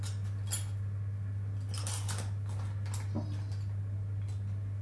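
Graphite pencil sketching on a sheet of paper: a few short, scratchy strokes, a cluster of them around two seconds in, over a steady low hum.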